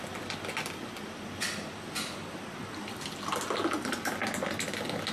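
Thick blended carrot-and-milk juice poured from a blender jar into a glass tumbler, a steady glugging, splashing pour. It is poured into a second glass in turn, and the pouring grows louder about three seconds in.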